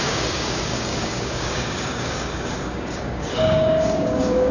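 R68 subway car letting out a sudden burst of compressed-air hiss that fades over a couple of seconds. About three and a half seconds in, a two-tone descending door chime sounds, a higher tone then a lower one.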